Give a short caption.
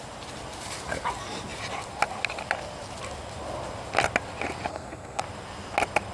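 A large building fire popping and cracking: about a dozen sharp cracks at irregular intervals.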